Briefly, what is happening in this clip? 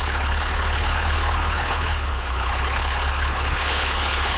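Perkins diesel engine of a Massey Ferguson MF50E backhoe running steadily, its speed shifting a few times.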